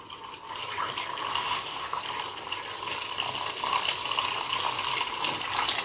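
Liquid being stirred in a plastic measuring cup: a continuous swishing with many small clicks of the stirrer against the cup, mixing musk into a homemade perfume so it dissolves.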